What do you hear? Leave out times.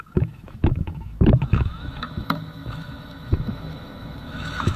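Underwater.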